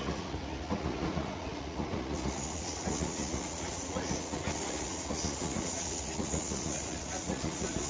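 Electric multiple-unit passenger train running past close by, its wheels clattering over the rail joints in a fast, uneven beat. A high hiss joins about two and a half seconds in.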